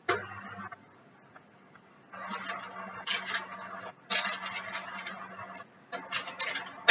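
Wall oven door pulled open about half a second in, then a baking tray scraping and rattling against the metal oven rack as it is slid in, with the loudest clatter near the end.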